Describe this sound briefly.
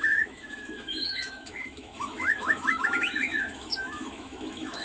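White-rumped shama (murai batu) calling.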